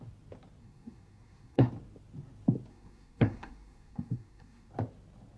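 A string of separate knocks and clunks of things being handled and set down on a kitchen counter, the loudest about one and a half, three and four and a half seconds in.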